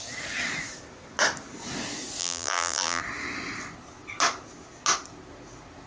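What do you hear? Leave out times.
Silicone push-pop fidget toy bubbles being pressed through with a finger: about nine sharp pops at uneven intervals, a couple in quick pairs, with faint rustling between.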